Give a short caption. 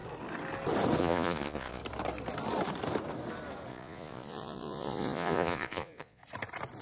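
Skateboards rolling over rough asphalt and a concrete bank ramp, with the knocks and clacks of boards and trucks hitting the concrete and the ramp's edge. Short takes are cut together, so the rolling stops and starts abruptly a few times.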